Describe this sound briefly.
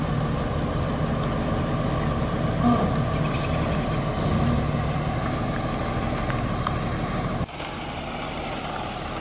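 Large motorhome's engine running at low revs as the rig slowly backs up, a steady low hum.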